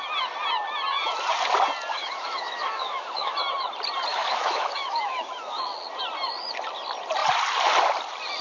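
A large flock of birds calling continuously, many short overlapping cries, with waves washing in three times, about three seconds apart.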